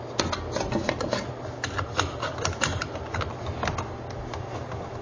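Irregular small metallic clicks and taps, several a second, as the sheet-metal cover is fitted back onto a dishwasher's electrical junction box and its screw is driven in with a screwdriver.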